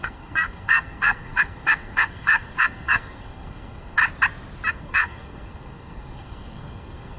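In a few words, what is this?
turkey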